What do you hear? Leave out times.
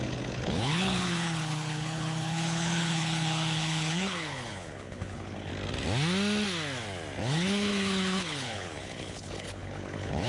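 Stihl top-handle chainsaw revving from idle to full throttle in repeated bursts as it cuts through pine limbs.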